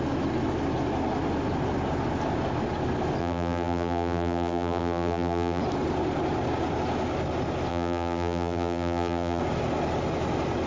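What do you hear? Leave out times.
Caterpillar D8K crawler dozer's six-cylinder diesel engine idling steadily.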